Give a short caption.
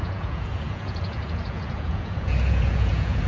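Wind buffeting the microphone over the steady noise of road traffic.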